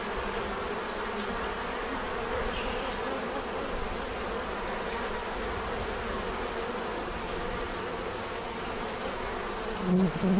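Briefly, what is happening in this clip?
A crowd of honey bees buzzing in a steady hum as they fly around and land on a feeder.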